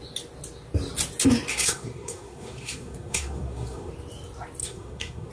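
A glass mug set down on a table with a knock about one and a half seconds in, among a cluster of clicks; then scattered small clicks and smacks of chewing and of fingers tearing roasted chicken.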